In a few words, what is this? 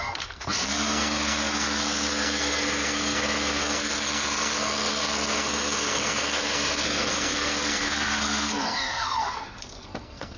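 pressure washer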